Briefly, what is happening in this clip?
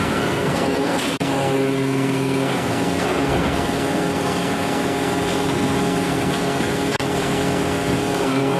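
Alpha 500-ton powder compacting press running through its cycle while pressing powder-metal parts.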